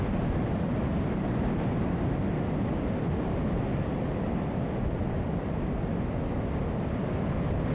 Waterfront Park, Sound of the waves, The weather is very hot
Zoom H2n MS +XY
Taitung County, Taiwan, 6 September 2014